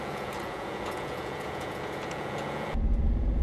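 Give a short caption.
2005 Mercedes Sprinter's five-cylinder diesel engine running as the van drives, heard from inside the cab while a failed fuel quantity valve (open circuit) is costing it power.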